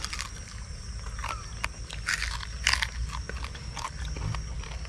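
Chewing and crunching on a crisp fried fish head, close by: irregular sharp crackles as the fried porquinho's head is bitten and chewed.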